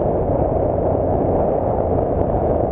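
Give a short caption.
Adventure motorcycle riding along a gravel road: a steady rush of wind on the microphone mixed with engine and tyre noise.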